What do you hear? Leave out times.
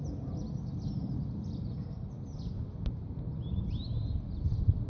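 Small songbirds chirping, a run of quick descending chirps, over a low steady rumble.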